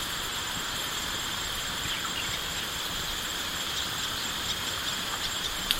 新興橋, 紹雅產業道路 Daren Township - On the bridge
On the bridge, Bird sound, Stream sound
Binaural recordings, Sony PCM D100+ Soundman OKM II